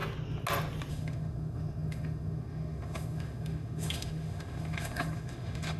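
Scattered light clicks and taps of hand tools and a plastic electrical receptacle being handled at an outlet box, one sharper click about a second in, over a steady low hum.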